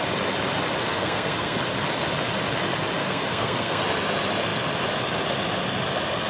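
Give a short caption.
Clayton & Lambert Model 238 pressurised gasoline blowtorch burning with a steady hiss.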